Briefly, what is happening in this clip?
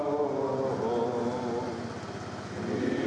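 A group of men's voices chanting an Orthodox hymn together.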